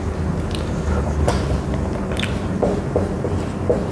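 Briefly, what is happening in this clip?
Marker writing on a whiteboard.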